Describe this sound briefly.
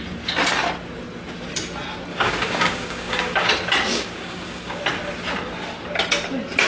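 Kitchen clatter: scattered knocks and clinks of dishes, utensils and containers being handled on a countertop, over a steady low hum.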